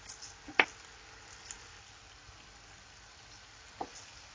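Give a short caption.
Flour-coated meatballs shallow-frying in oil in a frying pan, sizzling lightly with scattered sharp clicks and spits as a metal spoon turns them.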